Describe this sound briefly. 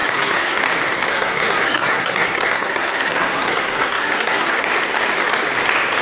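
Audience applauding: many people clapping steadily, without a pause.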